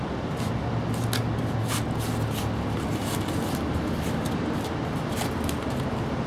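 Kitten pouncing on and clawing a sheet of corrugated cardboard: a run of short, irregular scratchy rustles and crackles.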